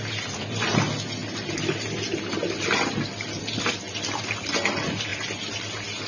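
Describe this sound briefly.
Kitchen tap running into a tub of water full of tomatoes, with splashing and sloshing as hands rub and turn the tomatoes under the stream. The flow is steady, with irregular louder splashes.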